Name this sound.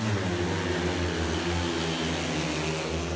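motorcycle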